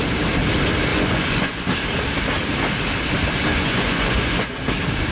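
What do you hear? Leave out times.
Passenger train wheels rolling on the track, heard from an open carriage window.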